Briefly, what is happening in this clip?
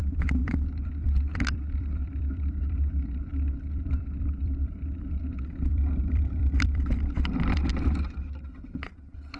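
Mountain bike riding down a rough dirt forest trail, heard from a camera mounted on the bike or rider: a loud, steady deep rumble of wind buffeting and jolting, with scattered sharp knocks and rattles as the bike hits bumps.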